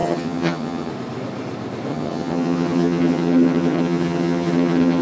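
Inside a Shinki Green Bus route bus under way: its engine and road noise run steadily, with two short knocks or rattles near the start. From about halfway the engine grows louder.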